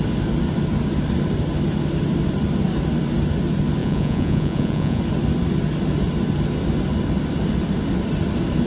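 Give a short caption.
Boeing 737-700's CFM56-7B jet engines heard from inside the cabin, a steady low drone while the aircraft rolls on the ground.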